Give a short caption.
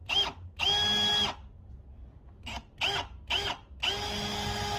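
Handheld power drill boring a bolt hole through a fender: a few short trigger bursts and a brief run, more short bursts.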